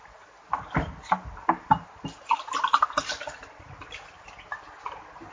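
Water poured from a plastic bottle into glass tumblers, among scattered small clicks and taps.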